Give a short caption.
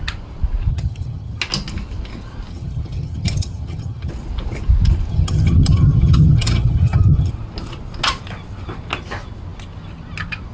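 Scattered light metallic clicks and clinks of wheel bolts and hand tools as a car's road wheel is refitted.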